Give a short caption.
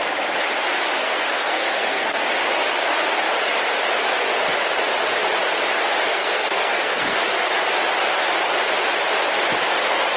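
A shallow river rushing over rocks, a steady sound of running water that grows slowly louder.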